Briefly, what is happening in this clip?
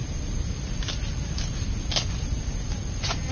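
Steady high-pitched insect drone, like crickets, over a low wind rumble on the microphone.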